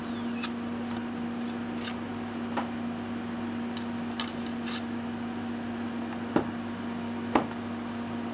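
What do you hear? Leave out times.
Steady hum throughout.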